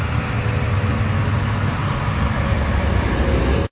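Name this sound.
background noise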